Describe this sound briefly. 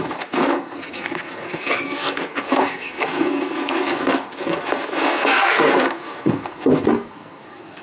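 Cardboard brake-rotor box being handled and opened.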